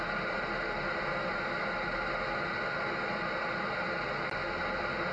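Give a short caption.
Dryer running steadily: a continuous whirring rush of air and motor with a steady hum, used as soothing white noise.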